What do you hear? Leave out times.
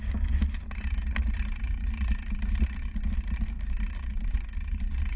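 Wind buffeting the microphone of a camera on a fast-moving mountain bike, over the rumble of tyres on a dirt trail.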